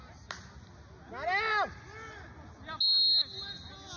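A short, loud blast of a referee's pea whistle about three seconds in, the loudest sound, after a single sharp crack about half a second in and a loud shout near the middle.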